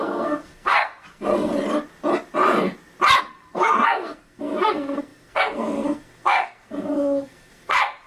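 Small dogs, a miniature poodle and a longhaired miniature dachshund puppy, barking and growling in play: a steady run of short barks, about two a second, mixed with longer growls.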